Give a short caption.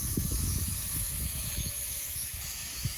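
Small quadcopter drone's propellers whining in flight.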